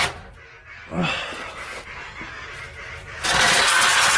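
Rusty exhaust header and catalytic-converter pipework clanking and scraping against a concrete floor as it is handled, loud at the start, quieter in the middle with a few small knocks, and loud again for the last second or so.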